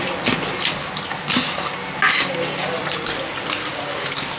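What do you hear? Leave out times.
Fingers working rice on a steel plate, with chewing and lip smacks.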